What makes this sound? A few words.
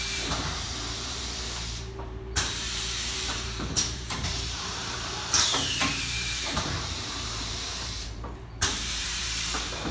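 screen printer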